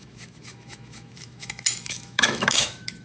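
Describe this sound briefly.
Small metal parts being handled: light clicks as a screw on an aluminium heatsink is backed out with a precision screwdriver.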